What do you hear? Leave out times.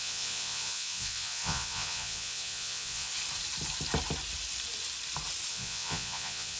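Prawns, onions and chillies sizzling in oil in a frying pan, stirred with a spatula. The spatula scrapes and clicks against the pan now and then.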